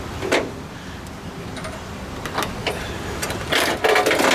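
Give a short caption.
Hand tools clinking and knocking on metal air-line fittings under a semi truck's diamond-plate deck: a scattering of sharp taps and clicks.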